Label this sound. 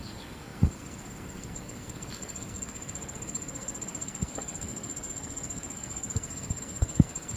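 insect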